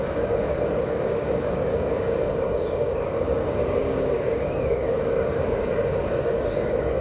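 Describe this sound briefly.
Simulated diesel engine sound from the sound kits of RC construction models, a Cat 374F excavator and an 8x8 dump truck, running as a steady drone. Over it a thin motor whine rises and falls in pitch a few times as the dump truck drives up.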